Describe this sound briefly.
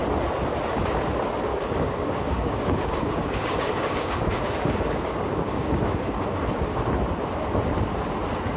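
Passenger train running at speed, heard from a carriage: a steady rumble and rush of wheels on rail, with runs of clicking as the wheels pass over rail joints.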